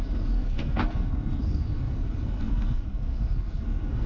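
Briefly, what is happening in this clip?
Steady low rumble of wind buffeting the microphone and bicycle tyres rolling on the cycle lane while riding.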